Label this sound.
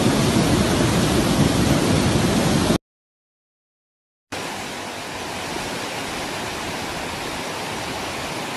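floodwater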